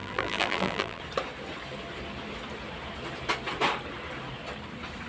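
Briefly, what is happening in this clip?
Sheets of paper being handled.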